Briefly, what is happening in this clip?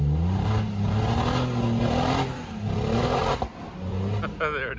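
A car engine on a race circuit.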